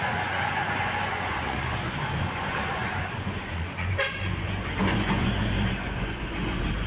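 Diesel truck engines running as heavy trucks swing slowly round a steep hairpin bend, a steady low drone over road traffic noise. Two sharp knocks stand out about halfway through.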